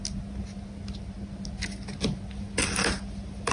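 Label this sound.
palette knife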